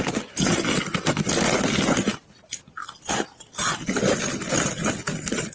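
A mouth crunching and chewing hard frozen shaved ice: dense crackling bites, loudest about one and a half seconds in. The crunching stops for about a second and a half just after the midpoint, then starts again.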